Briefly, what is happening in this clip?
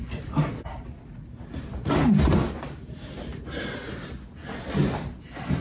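Scuffle ending with a body slammed down onto a carpeted floor.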